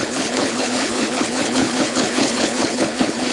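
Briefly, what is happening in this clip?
Hamilton Beach personal blender running steadily, its blade churning soaked sea moss and distilled water into a gel.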